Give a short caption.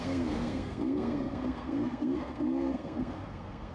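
Dirt bike engine heard from on board, revving hard and constantly rising and falling in pitch with the throttle while climbing steep, rocky ground.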